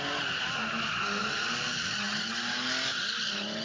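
BMW E30 drifting: its rear tyres squeal without a break while the engine revs climb and fall again and again as the throttle is worked.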